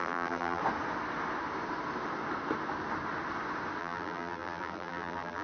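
Henschel diesel shunting locomotive moving a train of steel-slab wagons slowly over yard tracks: a steady running and rolling noise that slowly fades, with a few short sharp knocks.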